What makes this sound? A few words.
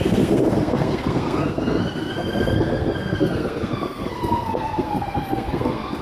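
siren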